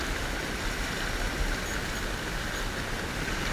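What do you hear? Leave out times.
Steady rushing outdoor noise of wind buffeting the microphone and the sea, with a fluctuating low rumble and no distinct events.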